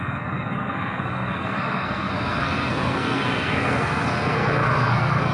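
Street traffic noise: the steady hum of engines on the road, swelling a little about four and a half seconds in as a vehicle comes closer.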